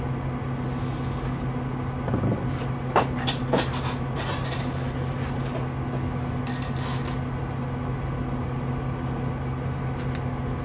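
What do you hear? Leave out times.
A steady low hum.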